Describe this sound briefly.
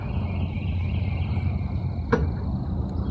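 A songbird singing the same phrase over and over.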